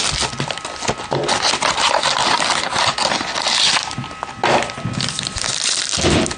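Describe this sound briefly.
Foil wrapper of a Bowman Sterling football card pack being torn open and crinkled by hand, with irregular crackling and crinkling throughout.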